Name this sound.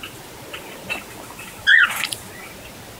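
squeak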